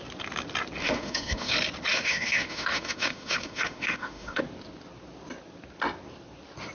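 Serrated knife sawing through the crisp, charred skin of a pan-fried chicken thigh: a dense run of crunchy scraping and crackling for about five seconds, then a few separate sharp clicks.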